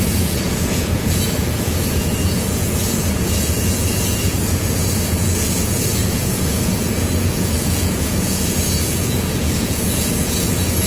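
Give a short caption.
Loaded coal train's hopper cars rolling past: a steady rumble of steel wheels on rail, with brief high wheel squeals and light clicking over the rail.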